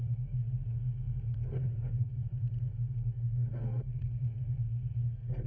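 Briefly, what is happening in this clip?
Inside a car driving on a wet highway: a steady low drone of engine and tyres on the wet road.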